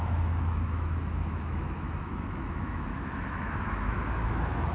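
Steady outdoor background noise: a low rumble with a hiss over it, with no distinct events.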